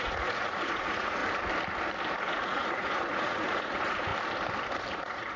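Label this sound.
applause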